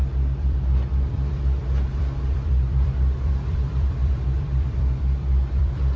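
Boat's diesel engine running under way: a steady low drone with an even throb, a few pulses a second.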